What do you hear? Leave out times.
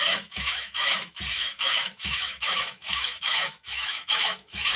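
Hacksaw blade cutting through a mountain bike fork's metal steerer tube held in a saw guide, in steady, even, rhythmic strokes.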